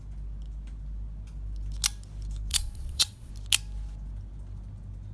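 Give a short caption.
A mini out-the-front (OTF) automatic knife's spring-driven blade snapping out and back in: six sharp, unevenly spaced clicks.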